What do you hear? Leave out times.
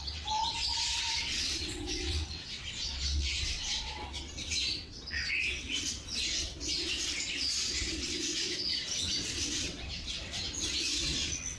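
Birds chirping without a break, many short overlapping chirps, with now and then a few shorter, lower calls.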